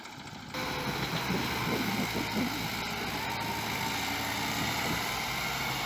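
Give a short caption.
Massey Ferguson tractor's diesel engine labouring under heavy load as it pulls a loaded earth trolley across soft ground.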